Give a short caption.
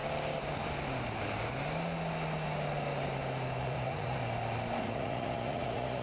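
Formula Vee race car's air-cooled Volkswagen flat-four engine running hard under the driver, heard onboard with steady wind rush.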